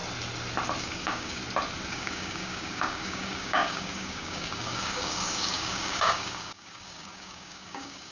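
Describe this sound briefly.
Chopped onions sizzling as they go into hot oil in a kadhai, with sharp clicks of a wooden spatula knocking on the plate and pan as the onions are scraped in and stirred.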